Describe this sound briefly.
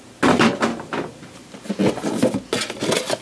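A sealed trading-card hobby box being unwrapped and opened by hand: wrapping crinkles and tears, cardboard and a metal tin are handled, and there are a dozen or so sharp knocks and clacks scattered through it.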